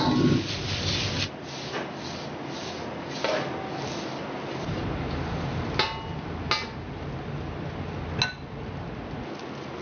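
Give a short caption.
Busy wok cooking.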